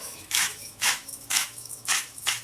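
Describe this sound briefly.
Salt shaker shaken hard over a bowl.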